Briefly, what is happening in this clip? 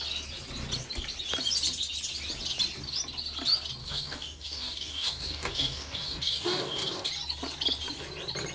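Finches, Gouldian finches among them, chirping in a steady, dense chatter of short high notes, with a brief flutter of wings now and then.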